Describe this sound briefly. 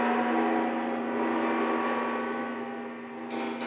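Sustained ringing metallic tones, gong-like, swelling and fading in slow waves.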